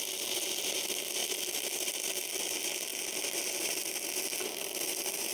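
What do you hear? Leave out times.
Vevor MMA 200 inverter stick welder humming steadily.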